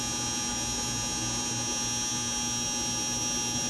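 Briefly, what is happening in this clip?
Steady electric hum and buzz with a high whine, from the Emglo air compressor running.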